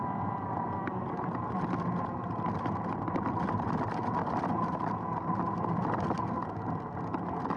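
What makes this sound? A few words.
ATV engine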